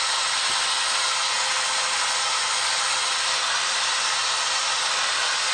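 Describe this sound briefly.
Blow dryer running steadily on its cool setting: a continuous airy hiss with a faint steady hum under it.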